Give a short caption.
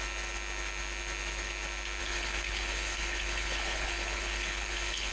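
Steady low electrical mains hum on the recording, with a few faint keyboard clicks as HTML tags are typed.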